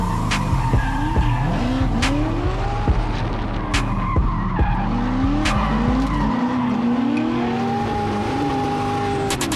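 Drift cars sliding with tyres skidding while their engines rev up and drop back again and again. There are a few sharp cracks along the way.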